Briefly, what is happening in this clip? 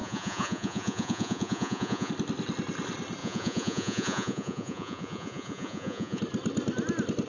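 Small engine running steadily with a fast, even chugging that swells and eases a little over time.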